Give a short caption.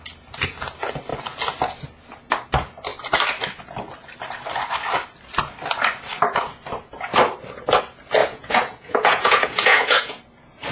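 Hockey card pack wrappers crinkling and tearing as packs are ripped open, with the clicks and rustles of cards and a cardboard box being handled.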